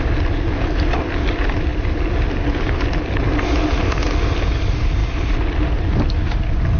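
Steady wind buffeting the microphone and bicycle tyres rolling over a dirt gravel road while riding, with a few small ticks from grit under the wheels.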